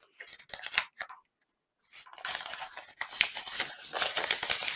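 Clear plastic bag crinkling and crackling as it is handled and opened, a few scattered crackles first, then a dense run of them from about two seconds in.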